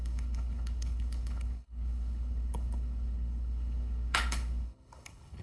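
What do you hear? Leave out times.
Typing on a pink Jelly Comb Bluetooth keyboard with round keycaps.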